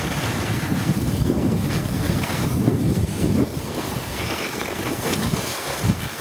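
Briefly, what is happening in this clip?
Wind rushing over the microphone of a camera carried by a moving skier, with skis hissing over packed snow.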